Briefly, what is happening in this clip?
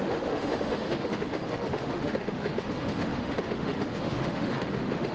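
A long string of freight gondola cars rolling past, their steel wheels running on the rails with a steady rumble and a continuous stream of clicks.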